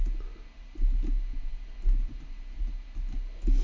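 A few scattered keystrokes clicking on a computer keyboard as code is typed, over a steady low hum.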